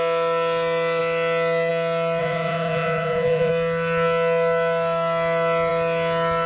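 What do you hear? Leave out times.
ACA Allertor 125 outdoor warning siren, reverse-wired, sounding a steady Alert tone. Its two horns give a chord of steady pitches that swells and fades as the rotating head sweeps around.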